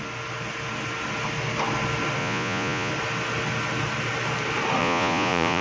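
Brother DCP-L2540DW laser printer running with a steady whir from its fan and motors, a faint hum coming in about two seconds in, as it is test-run after its pick-up roller was cleaned.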